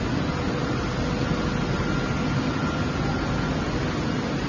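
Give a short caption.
Automatic plastic pallet and tray washing-and-drying machine running, its top-mounted blowers and pumps making a steady rushing noise with a faint steady hum.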